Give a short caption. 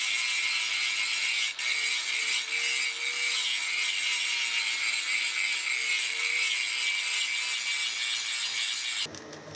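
An electric power tool working against a workpiece: a steady grating noise over a faint motor whine that wavers in pitch.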